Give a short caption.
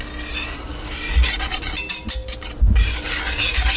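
Wire whisk stirring and scraping around a stainless steel pot of melting butter, milk and sugar. It goes in long runs broken by a few short pauses.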